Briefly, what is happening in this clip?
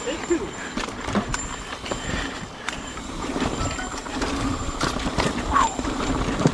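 Mountain bike rolling fast over a leaf-covered dirt trail, with the tyres rumbling and the bike rattling and knocking over bumps.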